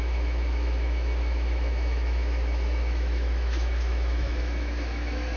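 Steady low mechanical hum with a faint high whine above it, easing slightly in level about four and a half seconds in, with a couple of faint clicks.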